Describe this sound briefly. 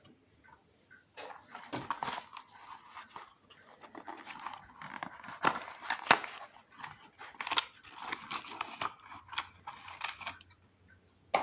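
Plastic film reels being handled and pushed onto the reel arms of a film projector: faint scattered clicks, taps and scraping in short bursts with quiet pauses between. The projector is not running.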